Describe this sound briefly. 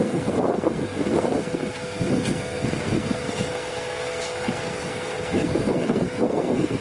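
Diesel engine of a CAT 320D hydraulic excavator running as it digs and loads a dump truck.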